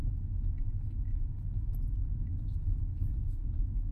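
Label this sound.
vehicle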